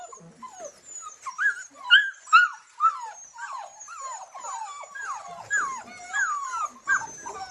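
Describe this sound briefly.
A litter of seven-week-old Australian Labradoodle puppies whining together: many short cries bending up and down in pitch, overlapping, with a couple of brief lulls.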